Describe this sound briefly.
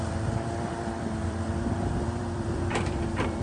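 Large Hitachi 670LC hydraulic excavator working: its diesel engine runs steadily under load with a slightly wavering pitch and a deep rumble. Sharp metallic clanks come through several times.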